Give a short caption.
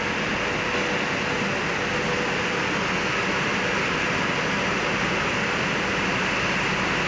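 Automatic printing machine with its conveyor dryer running: a steady, loud whirring hiss with a faint hum underneath.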